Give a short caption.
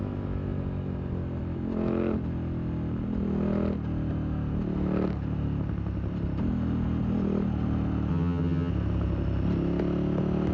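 KTM 1290 Super Duke R's V-twin through an SC-Project exhaust, ridden hard: the revs climb in long pulls and fall sharply each time the throttle shuts, with a few quick blips and shifts early on.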